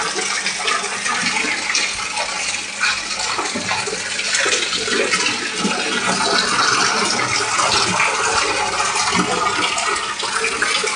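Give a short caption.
Pond water splashing and churning without a break, a dense mass of many small splashes, where a crowd of fish jostles at the surface.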